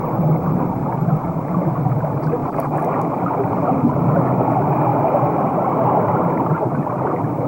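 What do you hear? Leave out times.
Steady, muffled rush and gurgle of flowing stream water, with the sound dulled and the treble cut away.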